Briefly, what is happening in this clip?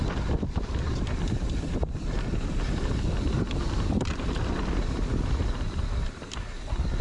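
Wind buffeting the microphone and tyres rolling over a dirt trail as a mountain bike descends at speed, with scattered knocks as it hits bumps.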